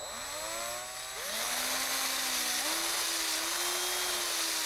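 Hand drill turning a taper reamer in the pin hole of a low-profile AR-15 gas block. The motor starts suddenly with a rising whine, eases briefly about one and a half seconds in, then runs steadily, its pitch stepping up twice.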